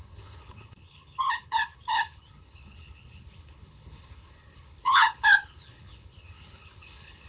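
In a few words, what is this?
monkey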